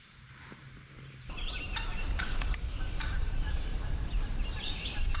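Eastern wild turkey gobbler gobbling in spring, with songbirds chirping and a loud low rumble beneath. The sound jumps up about one and a half seconds in, after a quiet start.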